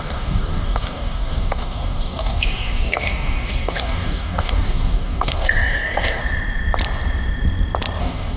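Eerie ambient film score: sustained high tones, with new ones entering at different pitches every second or two, sparse sharp clicks and a low rumble underneath.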